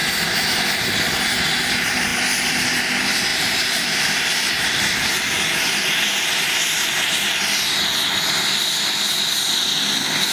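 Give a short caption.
US Coast Guard Dolphin (Eurocopter Dauphin) helicopter running on the ground during startup: its twin turboshaft engines and rotor make a loud, steady noise, with a high turbine whine that climbs slowly in pitch as the engines spool up.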